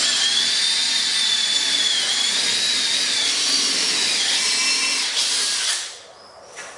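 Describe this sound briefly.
Electric drill boring a hole into laminated chipboard.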